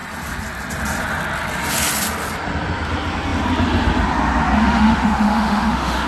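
A low, steady rumble that builds over the first second and holds, with a brief crinkle of the sparklers' plastic wrapping about two seconds in.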